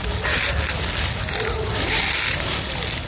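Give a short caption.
Dry fallen leaves crunching and crackling under a crawling toddler, in uneven bursts.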